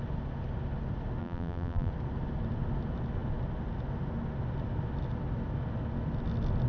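1.7 CDTI Z17DTJ diesel engine heard from inside the cabin while driving, running with a rough, tractor-like clatter that grows louder near the end. This is the cold-engine knock that the owner traced to a faulty Denso injector, cured by replacing it.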